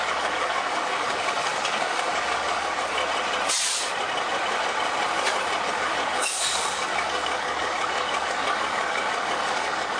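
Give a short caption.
Heavy 1952 Mack LM truck engine idling steadily, with five brief sharp hisses.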